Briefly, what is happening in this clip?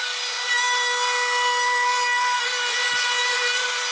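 Electric power tool working wood, its motor running at a steady high pitch over a rasping cutting noise.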